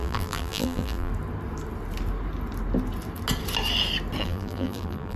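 Knife and fork cutting through a crisp potato-chip crust and minced-meat patty, with soft crunching and scattered clicks of metal cutlery on a ceramic plate. Two sharper clicks come about three and a half seconds in, followed by a short scrape of the knife on the plate.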